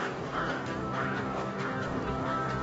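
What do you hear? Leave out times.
Dog panting.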